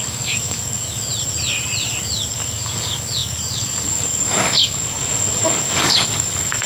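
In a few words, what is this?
rooster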